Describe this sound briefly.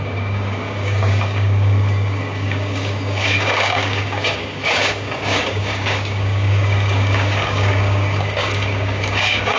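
Small electric concrete mixer running with a steady low hum that swells and eases, with scrapes and knocks now and then.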